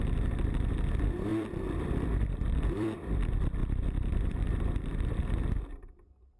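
The plane's 40cc two-stroke gas engine idling close to the onboard camera, dipping briefly twice, then cutting out about five and a half seconds in as the engine is shut off.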